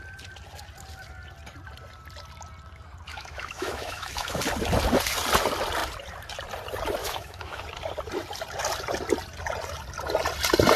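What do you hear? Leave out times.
Shallow river water splashing and trickling as a child wades and gropes through it with his hands.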